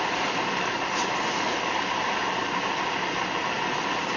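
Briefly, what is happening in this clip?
Paintbrush stroking oil paint onto canvas.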